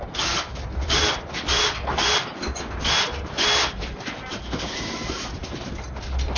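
A pneumatic tool, an air ratchet or impact wrench, working fasteners under the car in short whining bursts about two a second. The bursts pause for a couple of seconds, then come once more near the end.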